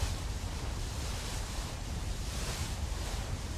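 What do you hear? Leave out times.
Water rushing and splashing as a square-rigged sailing ship's bow cuts through waves.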